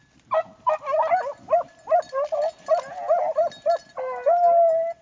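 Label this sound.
beagle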